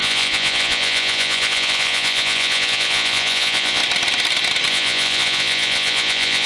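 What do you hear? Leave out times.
Several machine guns firing together in long overlapping bursts, a dense continuous rattle of shots.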